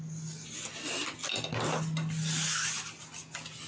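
Paper being handled on a cutting mat: sheets sliding and rustling as the envelope blank is moved and cut-off scraps are swept away, with a couple of sharp knocks about one and a half seconds in.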